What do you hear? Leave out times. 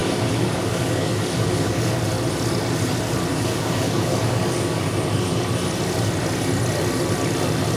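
Hughes OH-6 Loach helicopter running on the ground with its rotors turning: a steady turbine whine over the rotor and engine noise, holding an even pitch and level throughout.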